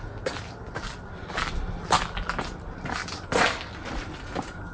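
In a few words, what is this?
footsteps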